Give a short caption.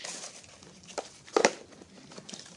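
Paper wrapping crinkling and rustling in irregular bursts.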